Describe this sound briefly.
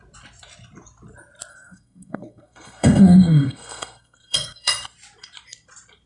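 Metal fork tapping and scraping on a glass plate: many short, sharp clinks through the whole stretch.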